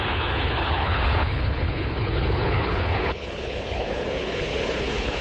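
Fokker 100's two rear-mounted Rolls-Royce Tay turbofans at takeoff power during the takeoff run: a loud, steady rush of jet noise. The level drops abruptly about three seconds in.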